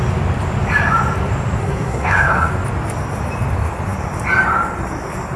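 An animal calls three times, short calls spaced a second or two apart, the first about half a second in. Under it runs a steady low rumble, with faint high insect chirps repeating in the background.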